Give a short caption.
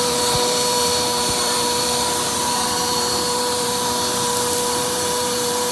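Bissell PowerForce Compact upright vacuum cleaner running steadily with a constant whine, its hose end sucking dirt and dust off a rug.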